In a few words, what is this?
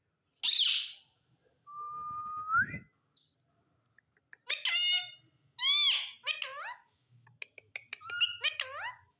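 parakeet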